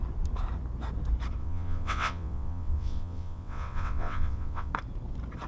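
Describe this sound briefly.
Campfire crackling.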